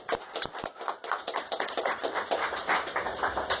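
Audience applauding: a small crowd's individual hand claps, dense and irregular, starting abruptly.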